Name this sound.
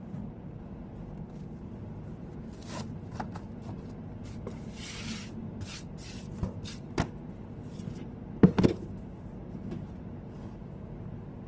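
kitchen containers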